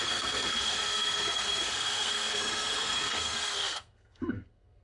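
Electric drill driving a Dicfeos double-headed metal nibbler attachment, spun up and run at steady speed with a high whine for about four seconds, then released. A short low sound follows, and another brief trigger pull comes at the end. The nibbler was set to the wrong direction, as the user thinks, so it is not cutting the thin copper sheet.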